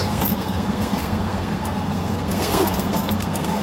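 A few soft clinks of a leather handbag's metal hardware and rustling as the bag is handled and held open, over a steady low hum.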